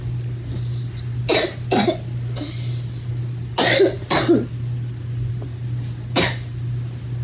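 A person coughing: two quick pairs of coughs and then a single cough, over a steady low hum.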